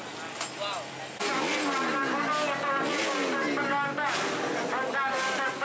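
Motocross dirt bike engines revving, the pitch rising and falling over and over, with the sound turning much louder about one and a half seconds in.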